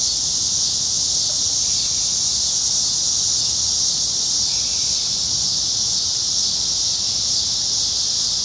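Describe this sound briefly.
Steady, high-pitched chorus of night insects.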